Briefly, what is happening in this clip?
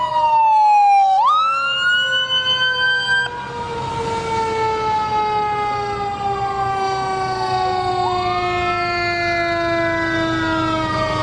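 Fire truck sirens on passing fire engines.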